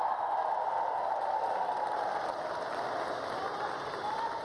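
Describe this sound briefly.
Large audience applauding steadily, with voices calling out in the crowd.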